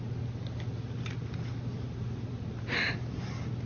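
Slicker brush with metal pins rubbing through a cat's fur as he pushes his face against it: a few faint scratchy ticks and one short, louder rasp about two and a half seconds in, over a steady low hum.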